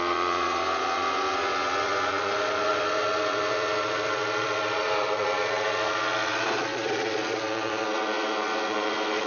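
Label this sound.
motorcycle engine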